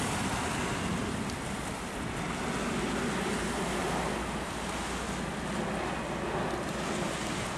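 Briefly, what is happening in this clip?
Wind gusting on the microphone over waves washing on the beach: a steady rushing noise that swells and eases.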